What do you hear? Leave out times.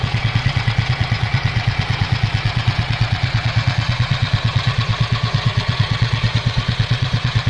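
Freshly rebuilt Royal Enfield Bullet 500 single-cylinder four-stroke engine idling through its chrome exhaust, an even, steady beat of exhaust pulses.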